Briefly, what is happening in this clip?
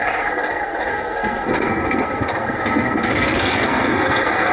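Class 27 diesel locomotive's Sulzer six-cylinder engine running at idle.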